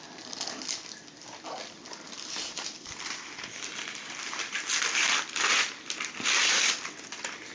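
Christmas wrapping paper being torn and crinkled by hand as a present is unwrapped, in a string of irregular rustling bursts that grow louder in the second half.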